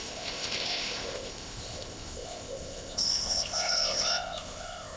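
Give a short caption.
Wild birds calling.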